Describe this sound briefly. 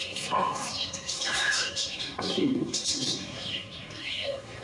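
Birds chirping and calling, with many short chirps and a few brief whistled notes.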